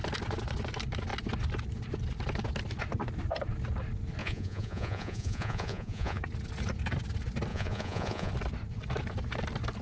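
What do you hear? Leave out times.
Hand ratcheting screwdriver driving screws into cross dowels through a plywood plate, with scattered light clicks and knocks of parts being handled.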